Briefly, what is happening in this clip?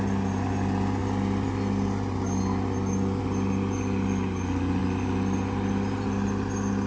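Caterpillar D6R XL bulldozer's diesel engine running under load.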